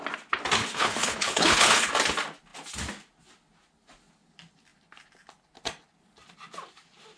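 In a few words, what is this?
wall sticker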